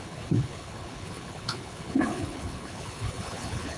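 A quiet room with faint handling of a small battery-powered signal generator box. There is one sharp little click a little under two seconds in, with a couple of soft brief sounds around it.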